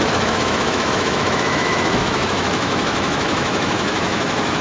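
34-head multi-needle embroidery machine running, its heads stitching in a fast, steady rattle.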